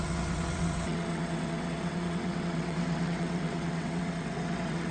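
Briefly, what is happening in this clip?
Wood-Mizer LT35 portable band sawmill running, its engine holding a steady tone while the band blade saws through a maple cant.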